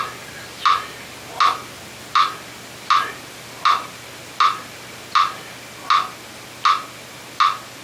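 Metronome clicking steadily at about 80 beats a minute, one sharp click every three-quarters of a second.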